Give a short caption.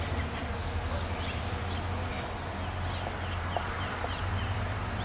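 Honey bees buzzing around weeping cherry blossoms as a steady low hum, with faint birds chirping now and then.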